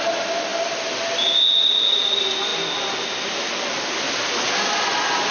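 Steady wash of crowd and water noise echoing in an indoor pool hall, with voices calling. About one and a half seconds in, one long, steady, high whistle blast sounds for about two seconds, most likely the referee's whistle.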